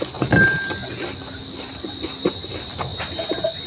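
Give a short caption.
Crickets chirping steadily in the background.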